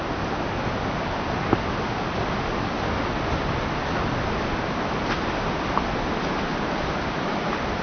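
A stream's running water: a steady, even wash of noise, with a couple of faint clicks about one and a half and four and a half seconds in.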